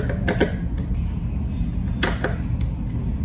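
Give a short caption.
Irregular light clicks and taps of a small screwdriver on the metal terminal screws of a limit switch as a wire is fastened, over a steady low background noise.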